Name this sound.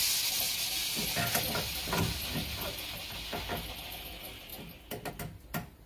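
steam vent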